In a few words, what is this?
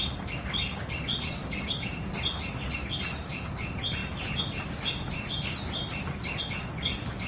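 chirping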